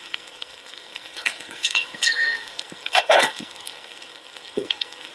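Light clinks and knocks of metal camp cookware being handled, the loudest a short clatter about three seconds in, over the faint steady sizzle of bacon frying in a pan on the fire.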